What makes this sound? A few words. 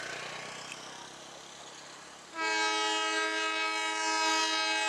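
train horn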